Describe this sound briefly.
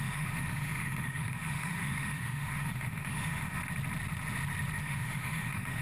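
Steam locomotive 475.179 running at about 100 km/h, heard right beside its driving wheel: a steady, dense rumble and rush of wheels, rods and running gear on the rails, with no change in pace.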